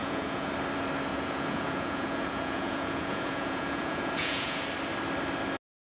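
Hydraulic press running with a steady drone and hum as its ram presses down on a metal wristwatch. About four seconds in, the watch gives with a sudden sharp crack. Then the sound cuts off abruptly.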